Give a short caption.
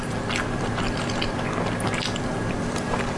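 Close-miked biting and chewing of glazed roasted meat: a steady run of wet, crackly mouth clicks and smacks over a faint steady hum.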